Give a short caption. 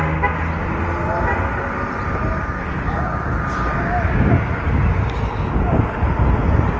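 Outdoor street ambience: steady traffic noise.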